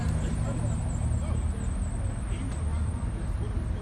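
Deep, steady rumble of car engines running at low speed, with people chatting in the background.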